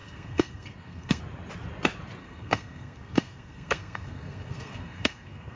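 Hand digging tool chopping into soil and roots at a tree's base, sharp strikes about every two-thirds of a second, thinning out in the second half with one hard strike about five seconds in.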